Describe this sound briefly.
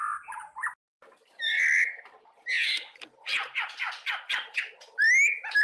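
White-rumped shama (murai batu) singing.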